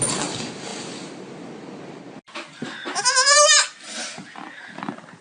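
A young goat kid bleats once, a wavering call about a second long, roughly three seconds in.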